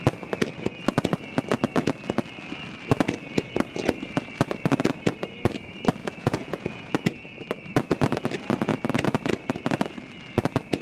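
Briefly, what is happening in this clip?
A fireworks barrage of aerial shells and water-surface shells, with bangs going off in rapid, dense succession.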